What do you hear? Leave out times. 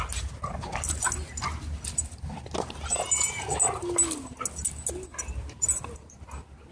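A dog whining and whimpering in short high-pitched cries.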